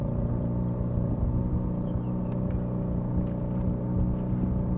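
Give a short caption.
A small boat's motor running steadily as a narrow wooden boat moves through the water.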